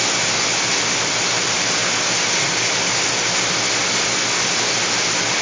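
Steady rushing noise of aquarium water circulation and pump, even and unchanging throughout.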